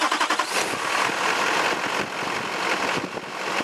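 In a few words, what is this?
diesel engine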